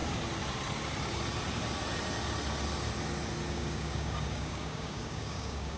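FDNY fire truck's diesel engine running with a steady low rumble, slowly getting quieter.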